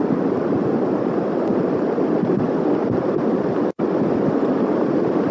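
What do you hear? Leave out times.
Steady rain pattering on the nest and the camera's microphone, with scattered heavier drops tapping.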